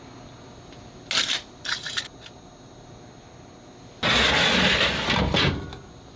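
Aluminium foil crinkling in two short bursts about a second in, then a louder rushing scrape of a stovetop fish-grill drawer being slid shut, ending in a sharp knock as it closes.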